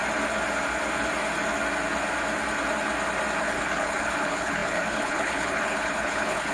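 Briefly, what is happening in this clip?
Inexpensive Chinese metal lathe running steadily while its cutting tool turns down round bar stock into a mandrel.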